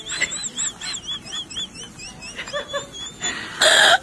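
High-pitched chirping, about four quick arched chirps a second, fading away after about three seconds. A short loud rush of noise comes near the end.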